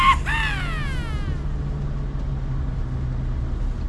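A two-note wolf whistle: a rising note that ends just after the start, then a second note that slides down for about a second. After it only the steady low rumble of the car's engine and tyres heard inside the moving cabin.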